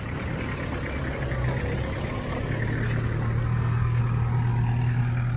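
Minivan engine running steadily at low speed as the van drives slowly along a dirt track.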